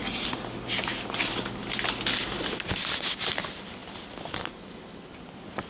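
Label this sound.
paper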